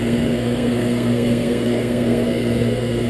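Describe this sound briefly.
Go-kart heard from its own seat while being driven around a track: a steady motor drone with a few unchanging low tones, under wind and tyre noise.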